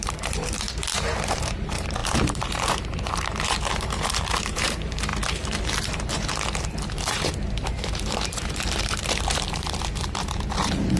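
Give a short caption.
Clear plastic wrapping on a pack of thick watercolour paper being pulled and peeled back by hand, crinkling in quick irregular rustles as the stiff sheets are shifted. A steady low hum runs underneath.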